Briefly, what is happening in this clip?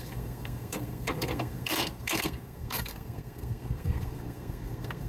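Metal hand tools and sockets clinking against each other on pavement as they are handled: a few light clicks.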